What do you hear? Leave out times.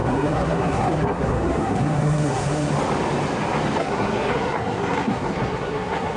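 Indian Railways express train passing close by at speed: a steady loud rush of coach wheels on the rails, with many sharp clicks as they clatter over the rail joints.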